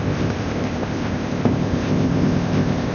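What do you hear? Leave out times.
Steady rush of rough sea water and waves, with wind.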